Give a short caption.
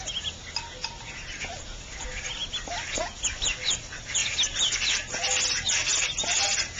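Mallard ducklings peeping.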